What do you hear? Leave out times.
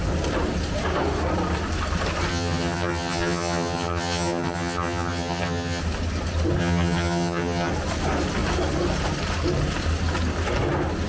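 Hyundai hydraulic excavator's diesel engine running steadily under load, with frequent irregular cracks and clatter of concrete breaking and debris falling as the bucket tears into a building wall.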